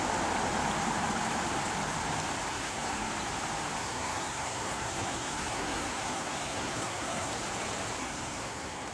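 Small rocky creek running over stones: a steady rush of water that fades out near the end.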